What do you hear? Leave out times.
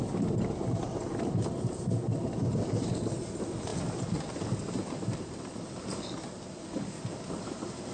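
Car driving slowly over a rough, potholed dirt road.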